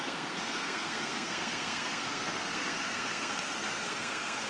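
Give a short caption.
Dhardariya waterfall's white water rushing over rocks at its top, a steady even rush of falling water.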